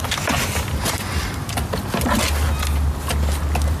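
Scattered clicks and scuffs of dogs' paws and claws on plywood and concrete as a mother dog and her puppies move around the doghouse entrance, over a low rumble.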